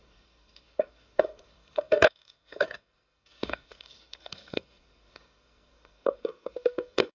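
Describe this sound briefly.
Smeg hand blender with its chopper attachment grinding chunks of pear, onion and radish into pulp: two short pulses.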